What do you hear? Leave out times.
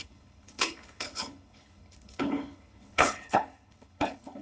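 Steel kitchenware clinking and knocking in a scattered series of about eight sharp knocks.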